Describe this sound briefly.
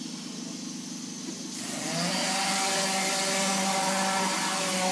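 Plastering machine starting up.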